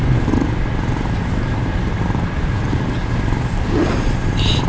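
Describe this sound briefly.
Bengal kitten purring steadily in a low rumble.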